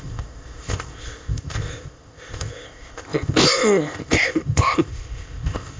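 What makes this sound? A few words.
footsteps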